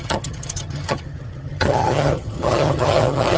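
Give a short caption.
Low steady engine hum with scattered knocks and clanks.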